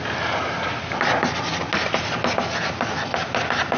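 Chalk on a blackboard as something is written: a quiet run of irregular sharp taps and short scrapes, starting about a second in.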